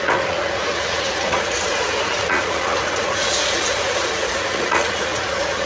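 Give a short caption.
Paniyaram batter sizzling in the hot oiled cups of a kuzhi paniyaram pan as it is spooned in.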